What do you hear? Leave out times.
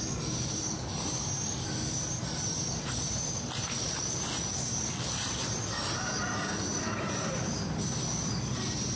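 A continuous high-pitched chirring animal call that wavers slightly, over light rain falling on pond water.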